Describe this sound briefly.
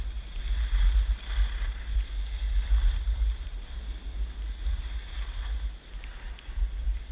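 Wind buffeting the microphone of a skier moving downhill, with the hiss and scrape of skis on snow that swells and fades with the turns.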